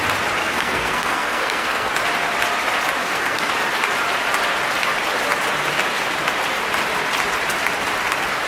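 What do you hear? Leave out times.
Concert-hall audience applauding steadily, with orchestra members joining in.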